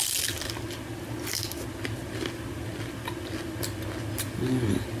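Hard corn taco shell crunching as a bite is taken: a loud crunch right at the start and another about one and a half seconds in, followed by fainter chewing crunches.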